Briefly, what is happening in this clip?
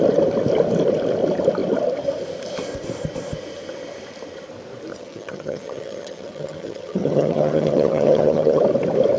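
Scuba diver breathing through a regulator, heard underwater.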